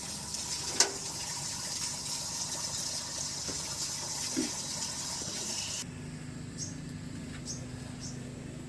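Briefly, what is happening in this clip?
A stream of water pouring and splashing into a large metal cooking pot as it fills.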